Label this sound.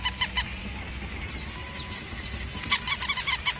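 waterfowl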